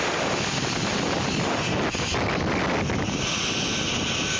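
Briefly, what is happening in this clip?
Steady loud rush of wind over the microphone during a zip-wire descent, mixed with the trolley's pulley running along the steel cable.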